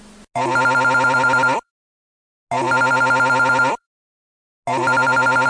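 A Samsung phone ringtone: a trilling, telephone-bell-like ring that sounds three times, about a second each, with short silences between.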